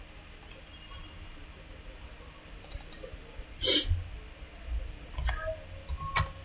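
Computer mouse button clicks: a single click, a quick run of three clicks about three seconds in, then two more single clicks near the end. A brief soft burst of noise comes just after the run of clicks.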